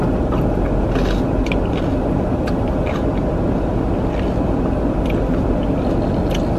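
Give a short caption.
Chewing a mouthful of smoothie bowl with granola, a scatter of small crisp crunches at irregular intervals, over a steady low rumble inside a car.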